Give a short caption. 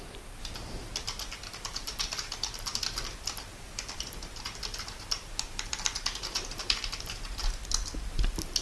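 Typing on a computer keyboard: runs of quick keystrokes broken by short pauses, with a steady low hum underneath.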